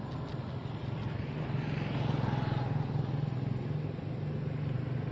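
A motor vehicle's engine running with a steady low hum, growing louder about one and a half seconds in.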